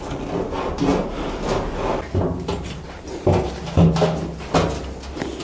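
A sheet-metal stovepipe being worked into a hole in a steel drum, giving scattered knocks and scrapes, with the loudest knocks about three and a half and four seconds in.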